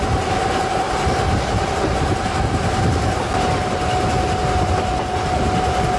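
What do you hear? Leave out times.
Narrow-gauge train hauled by an Mk45 diesel locomotive, heard from an open coach: a steady running noise of engine, wheels and track, with a steady whine throughout.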